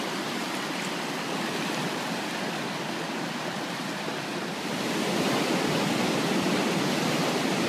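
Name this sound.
river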